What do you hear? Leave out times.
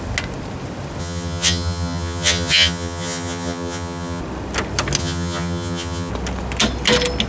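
Hand tools clicking and clinking on metal as the coolant pump's bolts are done up: a dozen or more short, sharp, irregularly spaced clicks, some with a brief metallic ring.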